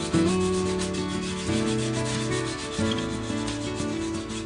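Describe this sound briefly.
Sandpaper rubbed by hand over a small wooden cutout in quick, even back-and-forth strokes.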